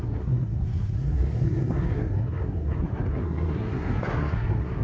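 Motorbike engine running steadily under way on a dirt track, heard from the bike itself, with wind buffeting the microphone.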